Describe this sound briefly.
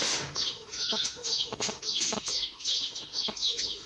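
Small birds chirping over and over in the background.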